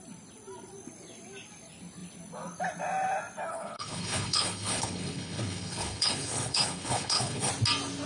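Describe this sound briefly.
Fresh corn cobs rubbed hard on a flat metal grater over a steel bowl.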